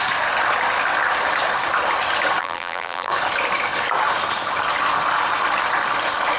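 Halved carp sizzling in hot cooking oil in a wok, the sizzle starting sharply as the fish goes in and running on steadily, with a couple of sharp pops of spattering oil about three and four seconds in.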